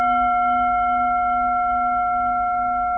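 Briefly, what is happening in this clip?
A single struck chime tone, bell-like with several pitches together, ringing on and slowly fading away.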